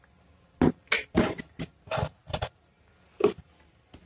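Non-woven felt damping mat being handled and pressed by hand inside a wooden speaker cabinet: a quick run of short rustling scrapes about a second in, then one more near the end.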